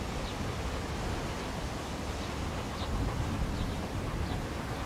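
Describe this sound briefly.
Saddle tank steam locomotive hauling a goods train and approaching. Its steady exhaust and running noise grows gradually louder, with no distinct beat.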